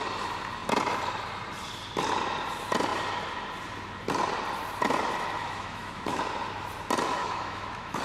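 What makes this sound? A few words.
tennis ball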